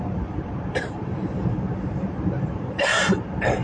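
Steady low rumble of a car, heard inside its cabin; about three seconds in a man coughs twice, short and sharp.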